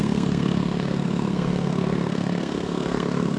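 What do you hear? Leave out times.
A motor vehicle engine running steadily.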